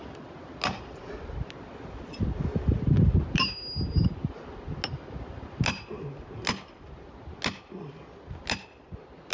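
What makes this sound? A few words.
hammer and chisel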